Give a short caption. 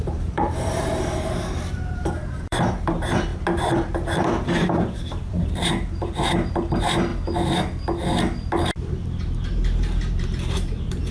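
Metal spokeshave shaving curls off a wooden edge.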